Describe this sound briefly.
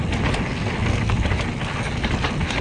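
Wind buffeting the microphone of an action camera on a mountain bike riding fast down a dirt forest trail, a steady low rumble with the tyres rolling on dirt and scattered knocks and rattles from the bike over bumps.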